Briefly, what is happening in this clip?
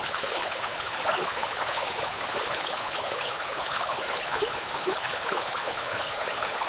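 Shallow rocky stream babbling steadily.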